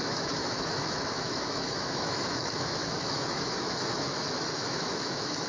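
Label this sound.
rain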